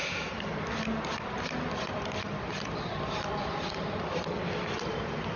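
Magic: The Gathering cards being handled and sorted by hand: soft sliding and irregular sharp little clicks as cards snap against each other. A steady low background hum runs underneath.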